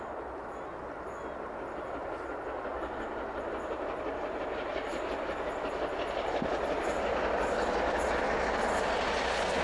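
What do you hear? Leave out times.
Steam locomotive hauling a train of coaches approaching at speed, growing steadily louder as it nears.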